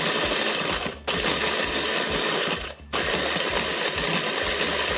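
Electric food chopper running, its spinning blade crushing arrowroot biscuits into crumbs. The motor stops briefly twice, about a second in and about three seconds in, then starts again.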